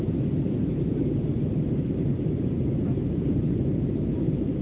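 Steady low cabin noise of an Airbus A320neo climbing after takeoff: engine and airflow noise heard from inside the cabin.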